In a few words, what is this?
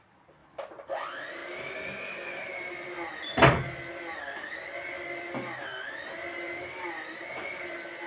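electric motor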